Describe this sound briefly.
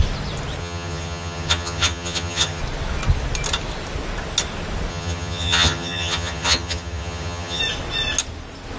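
Slide hammer being worked to pull the old bearing out of a Dana 35 axle tube: a series of sharp knocks at irregular intervals as the weight strikes its stop. Birds chirp in the background.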